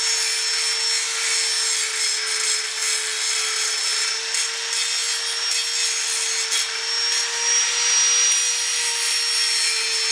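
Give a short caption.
Angle grinder running steadily with its disc against the cut end of a metal tube, grinding the sharp edge smooth. A steady motor whine carries a gritty grinding hiss over it.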